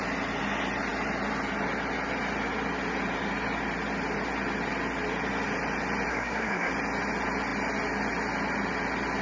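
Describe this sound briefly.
Bobcat E10 mini excavator's diesel engine running steadily while the boom and bucket work.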